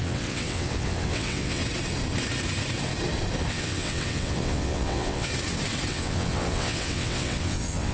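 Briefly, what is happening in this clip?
Freight cars of a long mixed freight train rolling past close by: a steady rumble and clatter of steel wheels on the rails.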